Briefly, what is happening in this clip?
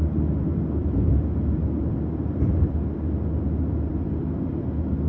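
Steady low rumble of a running vehicle.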